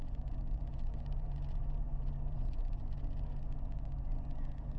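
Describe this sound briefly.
Sea-Doo GTI 130 personal watercraft's three-cylinder four-stroke engine running steadily at low speed.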